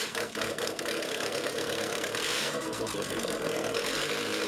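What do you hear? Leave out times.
Ford OHC 'Pinto' 2.0-litre four-cylinder engine on a test stand starting up.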